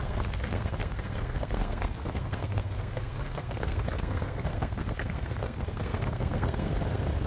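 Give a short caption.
Wind rushing over the microphone with a steady low rumble of road and engine noise, recorded from a vehicle moving at highway speed.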